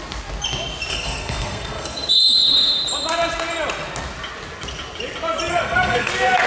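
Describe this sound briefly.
Handball referee's whistle in a sports hall.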